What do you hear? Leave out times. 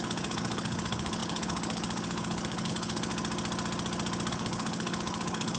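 Engine of a wooden outrigger fishing boat running steadily under way, over the rush of water and wind.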